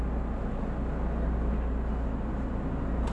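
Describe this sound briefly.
Steady low hum in the cab of a JR Central 313 series electric train standing still, its onboard equipment running.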